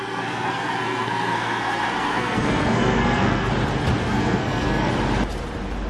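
Underfloor diesel engines of a CrossCountry Voyager diesel-electric train running with a steady hum; about two seconds in it becomes a louder, deeper rumble, then eases off again near the end.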